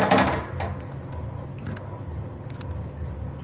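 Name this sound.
impact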